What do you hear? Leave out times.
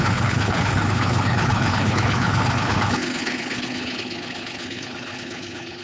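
Backhoe's diesel engine running hard at high revs.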